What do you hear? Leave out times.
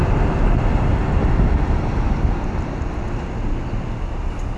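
Wind rumbling on the microphone with road noise from a slowly driving car carrying the camera on its roof.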